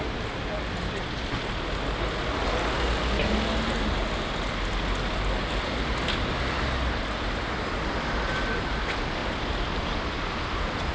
Paris soundwalks in the time of COVID-19 - Tuesday afternoon soundwalk in Paris in the time of COVID19: Soundwalk
"Tuesday afternoon soundwalk in Paris in the time of COVID19": Soundwalk
Tuesday, October 13th 2020: Paris is scarlett zone fore COVID-19 pandemic.
Round trip walking from airbnb flat to Gare du Nord and back.
Start at:3:24 p.m. end at 4:24 p.m. duration 59’53”
As binaural recording is suggested headphones listening.
Both paths are associated with synchronized GPS track recorded in the (kmz, kml, gpx) files downloadable here:
For same set of recordings go to:
France métropolitaine, France, 13 October 2020, 15:24